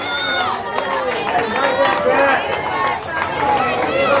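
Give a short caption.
Several high-pitched voices shouting and cheering over one another, the way players and spectators do at a girls' softball game. No single voice is clear enough to make out words.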